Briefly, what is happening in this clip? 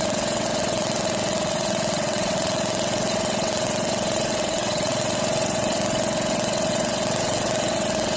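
KAMA single-cylinder diesel engine running steadily at idle, with a steady whine through it. The engine has been freshly top-overhauled with new piston rings and valve seals to cure hard starting and smoky exhaust.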